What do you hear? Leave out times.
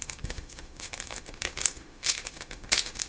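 Foil wrapper of a 1997 Bowman's Best basketball card pack crinkling and tearing as it is pulled open by hand, in faint, irregular crackles.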